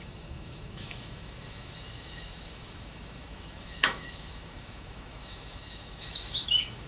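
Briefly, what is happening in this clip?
Crickets chirping steadily, a high, even pulsing that runs through.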